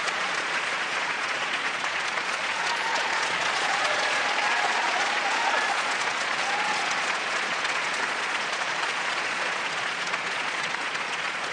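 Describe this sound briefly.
Large audience applauding steadily, sustained clapping throughout.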